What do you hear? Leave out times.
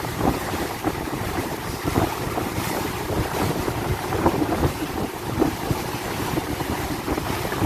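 Wind buffeting the microphone over water rushing and splashing along the hull of a boat under way at speed.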